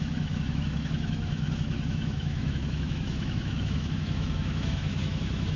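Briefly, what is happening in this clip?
A 1973 Chevrolet C10 stepside pickup's engine running with a steady, low exhaust note as the truck pulls out of the driveway and drives off down the street.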